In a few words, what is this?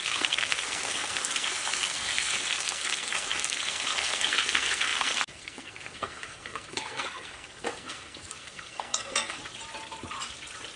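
frying fish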